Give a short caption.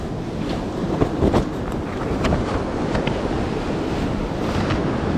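Surf washing onto a beach.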